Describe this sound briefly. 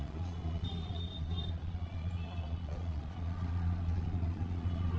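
Motorcycle engines running at low speed in congested street traffic, a steady low hum under general road noise.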